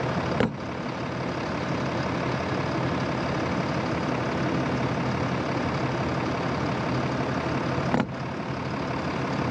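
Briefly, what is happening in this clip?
Diesel pickup engine idling steadily, with a few sharp clicks.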